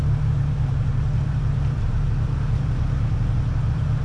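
Jeep engine running steadily: a constant low drone with a fast pulsing underneath.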